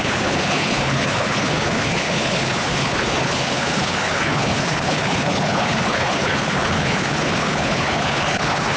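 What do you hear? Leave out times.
Several go-karts driving laps on an indoor track, their engines running together as a steady noise that fills the large hall, with faint wavering engine tones over it.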